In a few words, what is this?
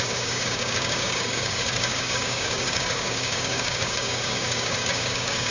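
bandsaw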